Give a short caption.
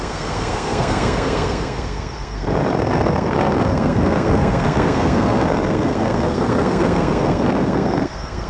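Road traffic on the Rainbow Bridge, with wind on the microphone.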